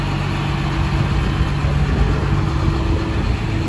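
Hydraulic excavator's diesel engine running steadily, heard close to the machine: a constant low hum that does not rise or fall.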